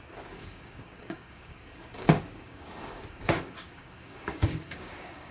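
Cardboard mailer box being handled and cut open: a few sharp knocks and clatters, the loudest a little over one and a half seconds in, then two more near the end.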